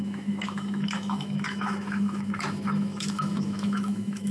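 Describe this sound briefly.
Close-miked chewing of sauce-covered chips with the mouth open: many small clicks and smacks.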